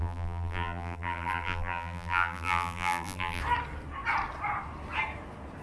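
Australian shepherds barking and yipping during rough play: a run of short, high barks.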